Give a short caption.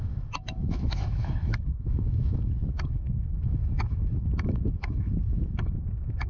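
Wind buffeting an action camera's microphone.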